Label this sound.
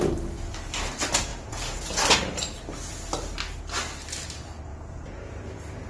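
oil draining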